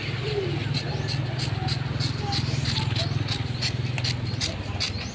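Handheld trigger spray bottle squirting liquid in quick repeated pumps, about three short hisses a second, over a low steady hum that fades near the end.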